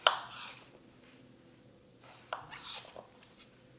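Kitchen knife cutting through halves of yellow summer squash and knocking against the cutting board: one sharp knock under half a second in, then a few lighter taps around two and a half seconds in.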